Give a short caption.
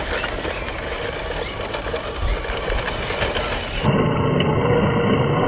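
Small electric motor and gearbox of 1:16-scale RC trucks whining steadily as they crawl over dirt and rocks.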